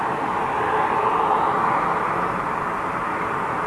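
Highway traffic: steady tyre and engine noise of passing cars and a semi-trailer truck, swelling a little about a second in.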